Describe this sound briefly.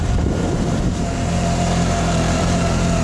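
ATV (quad bike) engine running while riding, its pitch shifting up and down several times with the throttle.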